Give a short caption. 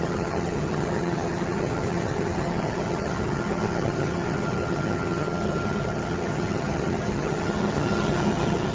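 John Deere T670i walker combine harvester running steadily under load while cutting wheat: a constant engine and machinery drone with a faint high whine that comes and goes.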